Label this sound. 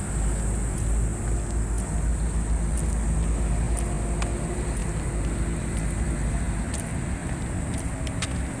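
outdoor ambience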